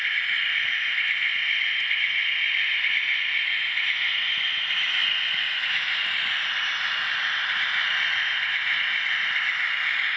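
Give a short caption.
OO-gauge model train running along the track with a steady rolling and motor noise.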